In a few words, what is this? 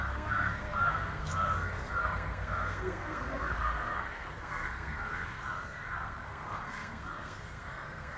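crow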